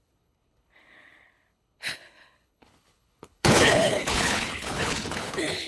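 A sharp knock about one and a half seconds in, then, about three and a half seconds in, a loud crash of wooden tables and chairs being smashed by a flying kick, clattering and breaking apart for a couple of seconds.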